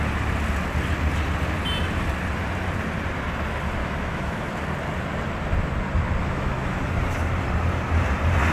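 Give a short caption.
Steady town traffic ambience: vehicles running on the roads below, with a low rumble and a few short high beeps.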